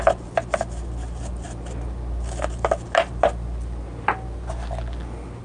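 Small brush scratching and flicking leftover coffee grounds out of the burrs of a Pietro Pro hand grinder: scattered short scrapes and light taps, the loudest a pair about three seconds in.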